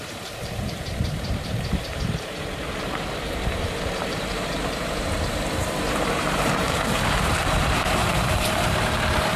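A Dacia Duster SUV drives slowly along a dirt track, its engine running low and steady. It grows louder as it nears, and from about halfway the tyres crackle on the gravel.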